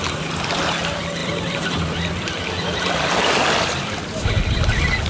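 Lakeshore wind and small waves lapping at the rocks, over a faint steady low hum. About four seconds in, heavy low rumbling on the microphone sets in and gets louder.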